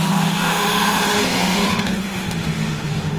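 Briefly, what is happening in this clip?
A pack of pure stock race cars running together at speed, several engines revving at once as the field races off under the green flag.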